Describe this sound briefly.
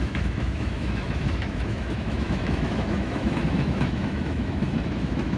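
Freight train cars, tank cars and covered hoppers, rolling steadily past close by: a continuous low rumble with the clickety-clack of steel wheels over the rail joints.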